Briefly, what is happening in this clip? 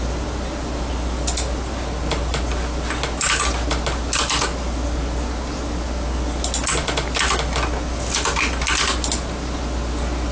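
Computer keyboard keys clacking in irregular clusters of quick presses with short pauses between, over a faint steady hum from a fan.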